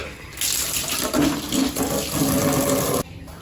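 Water splashing and sloshing in a plastic bucket as a cloth is pushed into it and worked by hand to soak it for mopping the floor. It cuts off suddenly near the end.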